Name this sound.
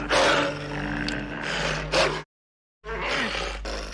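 animal growl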